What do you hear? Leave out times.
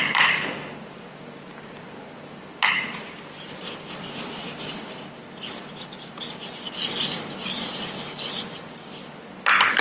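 Plastic paint palette clacking on a table.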